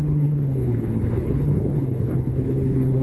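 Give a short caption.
Vintage stand-up jet ski's two-stroke engine running steadily under way, over the rush of water.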